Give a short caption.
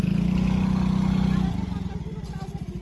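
Small motorcycle engine idling with a fast, even low pulse.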